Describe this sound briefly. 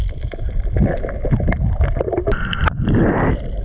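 Underwater sound from a camera swimming through the water.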